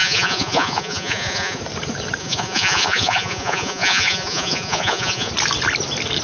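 Hands sloshing and splashing in shallow muddy water while groping through the mud for catfish, in short irregular splashes a second or more apart.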